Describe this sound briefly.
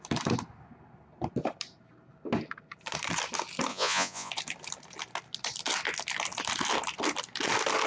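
Hands tearing open and crinkling the wrapping of a sealed hockey trading-card box: bouts of short rustling tears separated by brief pauses.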